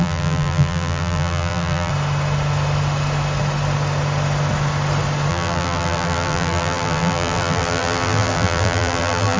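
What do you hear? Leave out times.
Compact tractor engine running steadily under load while pulling a plow through sod, a constant low hum.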